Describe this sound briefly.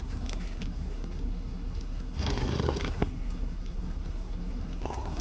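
Domestic cat purring steadily, with several short cat calls over it at intervals.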